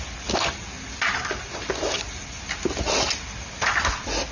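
Thin plastic centring shims being pulled out of the voice coil gap of an RCF LF15X400 woofer: several short scrapes and light clicks of the plastic sliding against the coil former.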